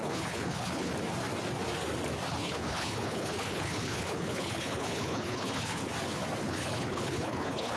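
Snowstorm wind buffeting the phone's microphone: a loud, steady rumble of wind noise that does not let up.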